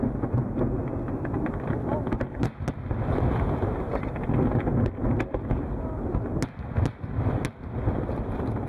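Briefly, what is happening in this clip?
Fireworks display going off continuously: a dense low rumble of shells bursting, with many sharp cracks and bangs scattered throughout.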